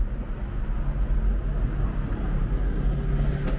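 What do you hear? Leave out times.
Steady low rumble of city street traffic.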